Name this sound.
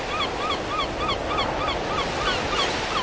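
ocean waves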